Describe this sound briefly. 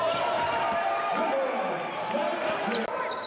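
Live game sound on a hardwood basketball court: the ball dribbling, sneakers squeaking, and players' and coaches' voices calling out.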